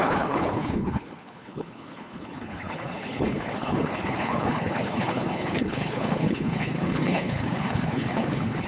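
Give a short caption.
Diesel-hauled passenger train passing close by.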